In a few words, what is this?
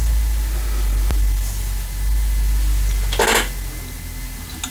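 thread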